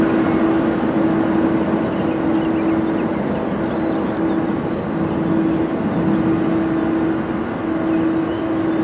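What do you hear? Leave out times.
Boeing 777-300 airliner's jet engines running as it taxis: a steady drone with a constant hum held through it.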